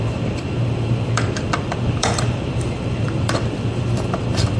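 A handful of light, scattered clicks of a Phillips screwdriver working the screws on the top cap of a dirt bike carburetor, the sharpest about two seconds in, over a faint low hum.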